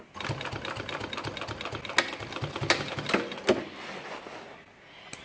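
Walking-foot sewing machine stitching through canvas with a rapid, even clatter of needle strokes and a few sharper knocks, then winding down and stopping about three and a half seconds in.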